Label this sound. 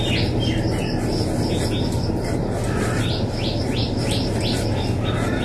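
bird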